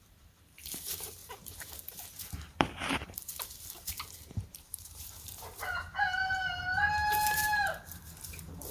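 A rooster crowing once, about five and a half seconds in: one long call of about two seconds that steps up in pitch partway through. Before it come scattered rustling and a few knocks, one sharp knock standing out.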